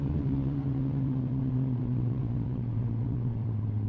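Kawasaki ZZR 1400's inline-four engine running at a steady cruise, its note drifting slightly lower, heard from the rider's seat with wind rush over it.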